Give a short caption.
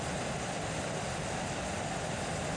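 Hot-air balloon propane burner firing.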